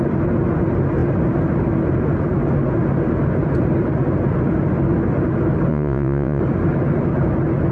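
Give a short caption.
Steady in-flight cabin noise of a Boeing 737 MAX 8 airliner: a constant rushing hum of airflow and engines with a low drone beneath, unchanging throughout.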